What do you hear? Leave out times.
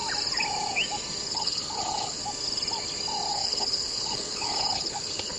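Steady high-pitched insect chorus with scattered bird chirps.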